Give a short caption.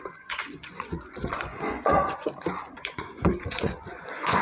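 Close-up eating sounds of people eating rice and curry by hand: chewing and mouth smacking, fingers mixing wet rice on plates, in a quick irregular run of short clicks and smacks.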